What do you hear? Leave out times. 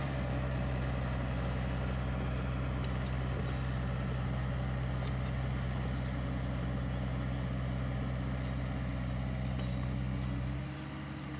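Cat 305.5E2 mini excavator's diesel engine running steadily as the machine works.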